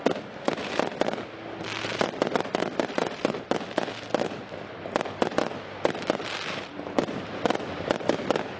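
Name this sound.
fireworks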